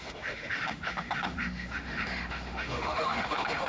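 A group of domestic hybrid mallard ducks quacking in quick, short calls, which come thicker toward the end.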